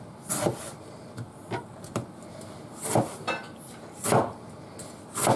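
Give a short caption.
Kitchen knife cutting through tomatoes and striking a wooden cutting board.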